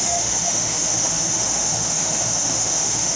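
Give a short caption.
Tractor-powered wheat thresher running steadily: a continuous engine drone under a rushing hiss.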